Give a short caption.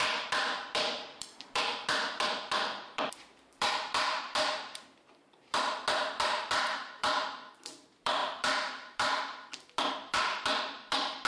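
Wooden mallet striking a wood-carving gouge as it cuts into a carved wooden picture frame.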